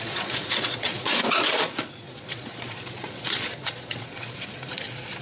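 Handling noise: a quick run of small clicks and rattles in the first two seconds, loudest about one and a half seconds in, then one more sharp click a little past halfway and a few faint ticks.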